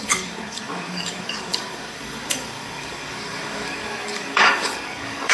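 A ceramic plate clinking while food is eaten from it by hand: faint scattered clicks, then two sharp knocks about a second apart near the end.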